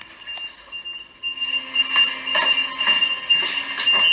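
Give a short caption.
Elevator with a steady high-pitched tone and a string of clicks and knocks from buttons and doors.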